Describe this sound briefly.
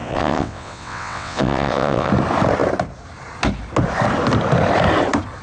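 Skateboard wheels rolling back and forth across a wooden half pipe.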